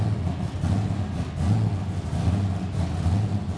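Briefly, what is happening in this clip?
Monster truck engine running loudly at idle with a regular, lumpy pulsing beat.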